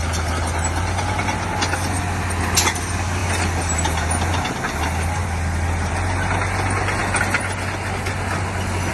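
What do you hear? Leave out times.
Heavy diesel earthmoving machinery running steadily with a deep drone that dips briefly a few times.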